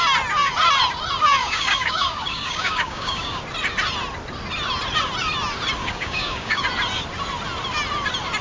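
A colony of yellow-legged gulls calling: many short, overlapping cries and yelps in a dense chorus, busiest in the first two seconds and again near the end.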